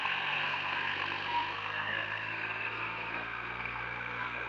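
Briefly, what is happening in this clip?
Massey Ferguson 7235 DI 35 HP three-cylinder diesel tractor engine running steadily under load, pulling a cultivator through the soil.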